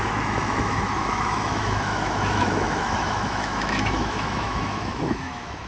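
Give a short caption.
John Deere 6110 tractor's four-cylinder diesel engine running steadily under load as it pulls an onion undercutter through the soil.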